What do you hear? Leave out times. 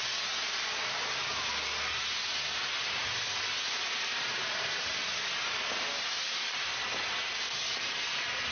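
Fireworks figure burning on a tall frame: its fountains and spinning pinwheels give a steady, loud hiss of spraying sparks.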